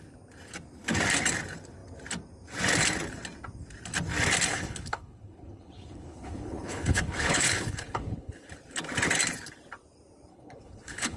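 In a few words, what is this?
boat engine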